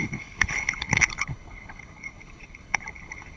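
Sea water sloshing and gurgling around an action camera's waterproof housing as it dips below the surface, heard muffled through the case. There are sharp knocks on the housing a little after half a second in, the loudest about a second in, and a single one near the end.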